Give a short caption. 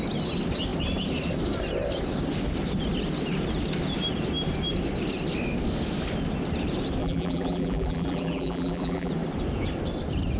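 Songbirds chirping in short, scattered calls over a steady low rumble.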